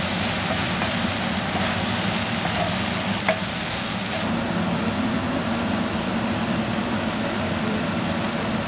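Diced potatoes, peppers, onion and kimchi sizzling in a cast iron skillet, stirred with a wooden spatula, with one sharp click about three and a half seconds in. The sizzle turns duller about four and a half seconds in.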